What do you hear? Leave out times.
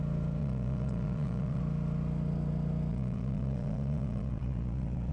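Yamaha XSR700's parallel-twin engine running at a steady speed under way, heard through a Yoshimura R77 exhaust.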